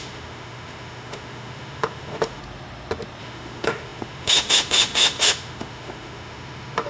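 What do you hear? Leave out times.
Cordless drill/driver driving small screws down in three groups of short quick pulses, four to six pulses each, with faint clicks between the groups.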